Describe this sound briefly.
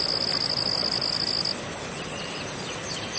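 Insects trilling: a continuous very high drone.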